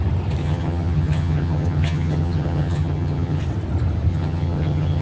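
Steady low rumble of wind buffeting the microphone, with a few faint clicks above it.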